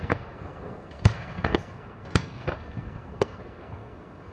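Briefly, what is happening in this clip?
Fireworks display.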